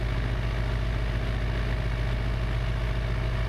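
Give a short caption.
Steady drone of a P92 ultralight's engine and propeller, its pitch shifting in steps several times.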